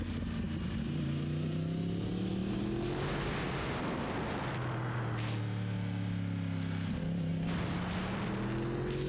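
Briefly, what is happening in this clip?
Yamaha R1 inline-four engine under way, its note rising and falling again and again as the bike accelerates and slows.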